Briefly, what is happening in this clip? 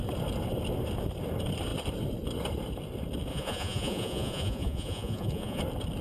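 Wind buffeting the action-camera microphone over the rumble and rattle of a mountain bike riding fast down a rough dirt trail.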